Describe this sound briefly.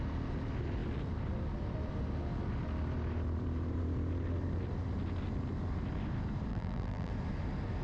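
Motorcycle engine running steadily at cruising speed along a road.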